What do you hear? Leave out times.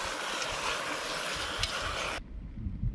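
Cubed pork sizzling as it fries down into cracklings in a pot over a campfire.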